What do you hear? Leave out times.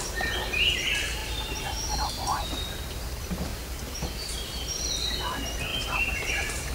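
Forest birds calling: short chirping phrases that step down in pitch, repeated several times, over a steady low rumble.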